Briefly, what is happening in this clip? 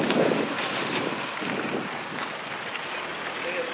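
A road vehicle passing.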